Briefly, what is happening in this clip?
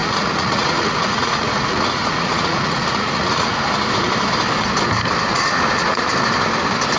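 A crowd of classic two-stroke Vespa scooters idling and running together, a steady mixed engine sound from many machines at once.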